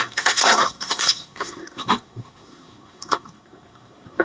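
Paper rustling and crinkling as a folded instruction sheet is pulled from the box and opened out, then two faint ticks near the end.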